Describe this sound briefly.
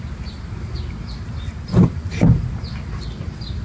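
A few light knocks.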